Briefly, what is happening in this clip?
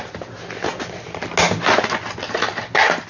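Small cardboard blind box being opened by hand: an irregular run of sharp clicks, taps and scrapes as the cardboard flaps are pried and torn open.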